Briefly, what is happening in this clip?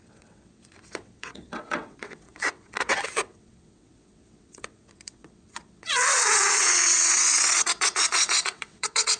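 Liquid-filled rubber balloon rubbed and squeezed in the hands, giving scattered short squeaks and scrapes.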